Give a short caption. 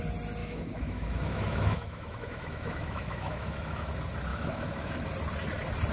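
Excavator dropping soil into a steel dump-truck bed.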